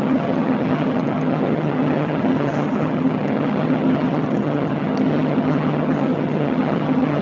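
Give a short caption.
Freight train of container wagons rolling over a stone viaduct.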